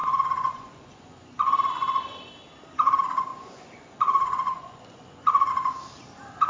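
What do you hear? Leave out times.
Blue-throated barbet calling.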